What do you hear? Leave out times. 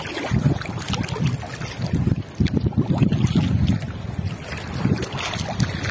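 Wind buffeting the microphone, a gusting low rumble, with a few faint light clicks over it.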